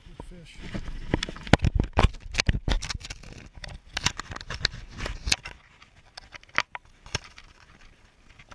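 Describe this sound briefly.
Clicks, scrapes and rubbing of hands and clothing against a body-worn camera while a striped bass is landed over a pier railing.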